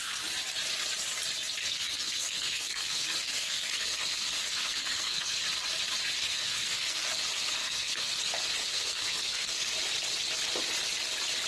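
Whole mackerel sizzling in hot oil in a wok: a loud, dense sizzle that starts suddenly as the fish go into the oil, then holds steady as they fry.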